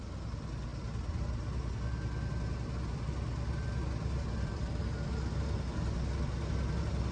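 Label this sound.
truck engine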